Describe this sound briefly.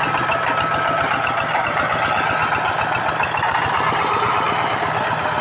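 Single-cylinder diesel engine of a two-wheel hand tractor running steadily under load while it ploughs.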